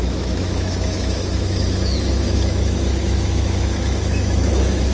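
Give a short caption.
Avtar multicrop thresher running at working speed, driven by a tractor: a loud, steady mechanical drone of engine and threshing drum.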